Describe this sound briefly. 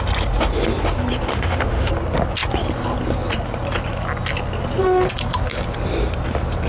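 Close-miked chewing of a person eating sausage and rice with the hands: many short wet smacks and clicks of the lips and mouth, packed closely together.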